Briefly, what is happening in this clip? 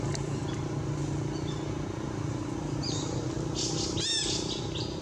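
Baby long-tailed macaque screaming.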